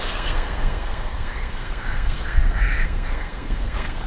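Wind buffeting the microphone as a steady low rumble, with a few short bird calls close together about one and a half to two and a half seconds in.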